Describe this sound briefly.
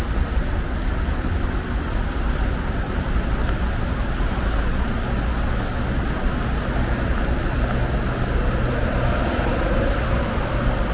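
Steady city road traffic: cars passing on a busy street, heard as an even, continuous noise with no single standout event.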